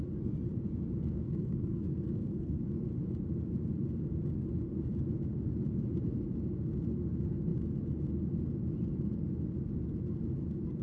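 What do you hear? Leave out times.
Cabin noise inside a Boeing 737-800 climbing out after takeoff: the CFM56-7B engines and airflow make a steady low rumble.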